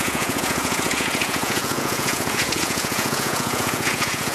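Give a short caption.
Portable concrete mixer running steadily with a fast, even mechanical rhythm, its drum tipped to pour out wet concrete.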